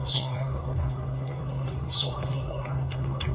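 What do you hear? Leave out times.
Tabby cat eating wet cat food from a plate, faint chewing and licking clicks.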